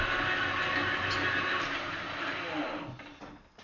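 Victor engine lathe spindle running while the tool takes a light facing cut on an aluminum part, a steady machine noise that dies away about three seconds in as the spindle is stopped and coasts down.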